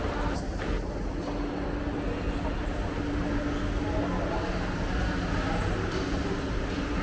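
Escalator running: a steady low mechanical rumble with a constant hum.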